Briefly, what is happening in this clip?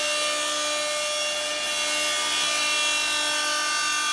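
CNC wood router: the spindle whines steadily while its bit cuts into wood with a rasping noise.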